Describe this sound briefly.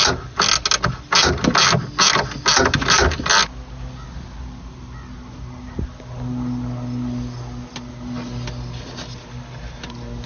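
Ratchet wrench clicking in short strokes as a nut is worked off the ground-wire terminal of a car's power antenna. There are scattered clicks first.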